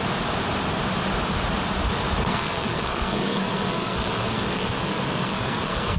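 Steady outdoor background hiss with short, faint, high insect chirps every second or two, and a single sharp click about two seconds in.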